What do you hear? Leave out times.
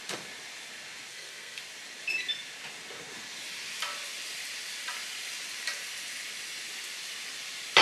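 Food frying in a pan on the hob, a steady sizzle.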